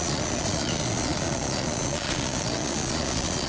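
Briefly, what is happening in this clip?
Rotem Silverliner V electric commuter train moving slowly through the station with a steady low rumble and hum.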